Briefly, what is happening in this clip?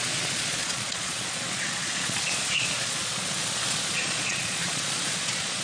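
Small wood fire crackling with a few sharp pops over a steady outdoor hiss, with a few faint bird chirps.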